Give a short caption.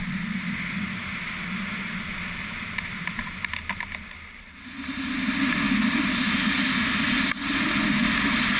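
Wind rushing over the microphone and skis sliding on packed snow during a fast downhill ski run.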